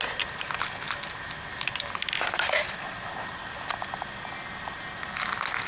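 Footsteps crunching at irregular intervals on a wood-chip mulch path, over a steady high-pitched trill of insects.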